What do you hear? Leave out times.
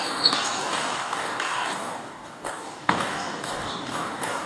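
Table tennis rally: the celluloid ball clicking off rackets and table in a quick back-and-forth series of sharp pings, with echo from the hall.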